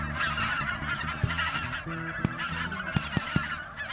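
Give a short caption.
A large flock of snow geese calling.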